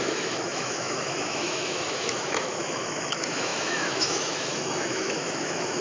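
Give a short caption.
Steady hiss of outdoor forest ambience.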